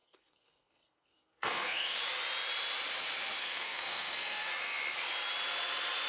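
Electric chop saw (miter saw) starting up about one and a half seconds in, its motor whine rising, then cutting through a clapboard siding board with a loud, steady whine and sawing noise.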